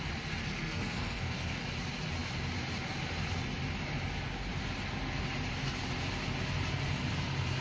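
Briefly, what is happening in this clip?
Steady heavy rain falling, an even hiss with a low rumble underneath.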